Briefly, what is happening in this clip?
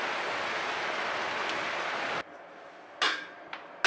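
Sliced meat and cabbage sizzling in a frying pan.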